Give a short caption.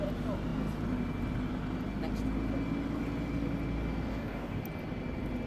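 Traffic on a busy city road: cars and buses driving past.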